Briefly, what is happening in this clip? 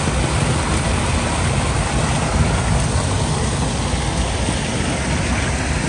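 Steady rushing noise with a deep rumble underneath, unbroken and without distinct events.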